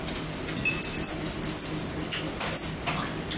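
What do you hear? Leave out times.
Forks and spoons clinking and scraping against plates and a plastic bowl, with mouth sounds of people eating: a scatter of short sharp clicks.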